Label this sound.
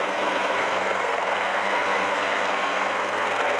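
helicopter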